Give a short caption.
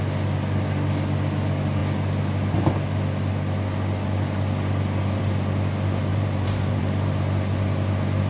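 Steady hum of a cold room's refrigeration evaporator fans.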